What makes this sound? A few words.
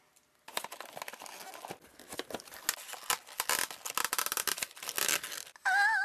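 plastic packaging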